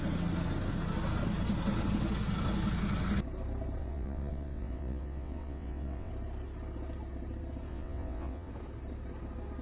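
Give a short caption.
JCB 3DX backhoe loader's diesel engine running under digging load, close and loud as from inside the cab, its note rising somewhat as the arm works.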